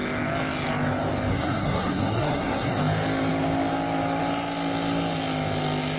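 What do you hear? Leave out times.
Small-block V8 mud-racing trucks running flat out through a mud pit, their engines at high revs.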